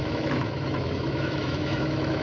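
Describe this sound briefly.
Diesel engine of a Sumitomo tracked hydraulic excavator running loud and steady as the arm works, its note shifting up and down a little.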